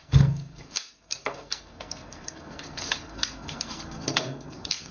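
Hard clicks, cracks and clatter of a plastic laptop battery case being pried apart with pliers and its block of 18650 cells handled. There is a loud knock about half a second in.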